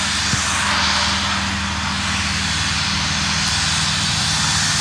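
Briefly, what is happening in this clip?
Outdoor soccer-game ambience: distant shouts of players over a steady low rumble.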